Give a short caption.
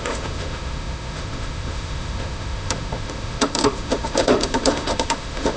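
Small metallic clicks and scrapes of a screwdriver tightening a flathead terminal screw on an air-conditioner contactor.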